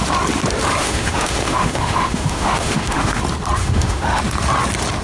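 A hog dog panting hard in quick breaths, about two or three a second, with footsteps and rustling through dry grass and brush.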